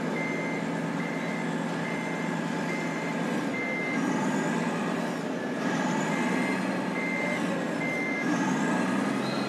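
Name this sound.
reversing beeper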